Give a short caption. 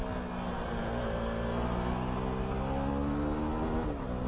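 Motorcycle engine under way, its pitch climbing and falling as the throttle is worked, with sudden drops at gear changes several times, under steady wind noise on the mic.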